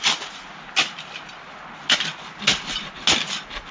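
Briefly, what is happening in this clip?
Sharp cracks of dry spruce twigs and branches being snapped off by hand.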